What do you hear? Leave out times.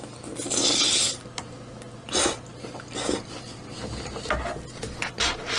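Mouth sounds of eating saucy jjajang seafood and noodles: wet chewing and smacking.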